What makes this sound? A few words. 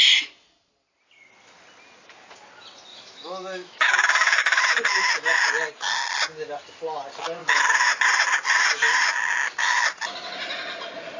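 wombat, kookaburra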